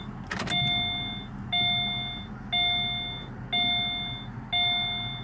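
2015 Subaru Forester's dashboard warning chime, ringing about once a second, each ding fading away before the next; it is the door-open warning, sounding with the ignition on and a door open. A quick cluster of sharp clicks comes about half a second in.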